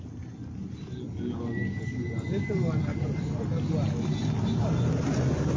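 A low vehicle hum that grows steadily louder, with faint voices in the background.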